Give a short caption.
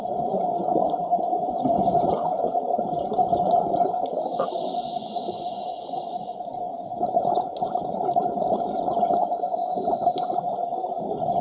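Underwater ambience around scuba divers.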